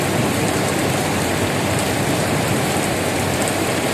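Heavy rain pouring steadily, an even hiss of rain falling on the ground.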